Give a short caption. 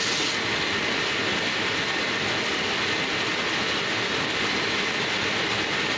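Industrial machine running a sheet of material over its rollers: a loud, steady mechanical rush with a faint steady whine, broken by a few short hisses.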